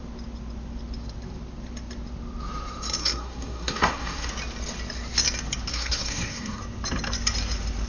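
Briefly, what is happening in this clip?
A desktop PC's CPU cooler being unclipped and lifted off the motherboard by hand: irregular clicks, knocks and clinks of its plastic fasteners, duct and metal heatsink.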